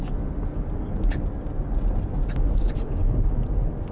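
Steady low rumble of road and wind noise inside a moving car's cabin.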